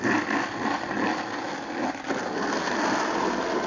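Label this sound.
skateboard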